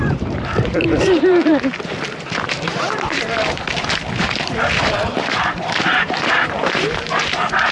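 Footsteps of several people and dogs on a paved path, a quick run of short scuffs and taps. About a second in there is a brief wavering call.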